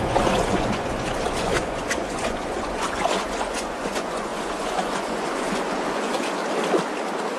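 Shallow stream rushing over rocks, with a louder burst of splashing right at the start and many small splashes and drips throughout.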